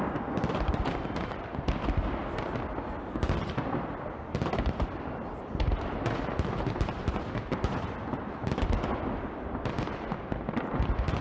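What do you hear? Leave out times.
Fireworks display: a dense, unbroken barrage of bangs and crackling bursts, one going off after another with no pause.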